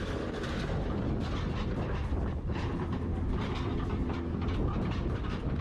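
Loud, continuous metal clanking and grinding, with many rapid impacts over a heavy rumble.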